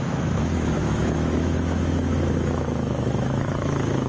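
Motorcycle engine running steadily as the bike ploughs through shallow flood water, with the hiss and splash of water spray under a low pulsing engine hum.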